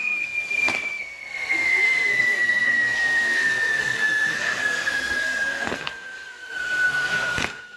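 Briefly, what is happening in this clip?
Castillo fireworks tower burning.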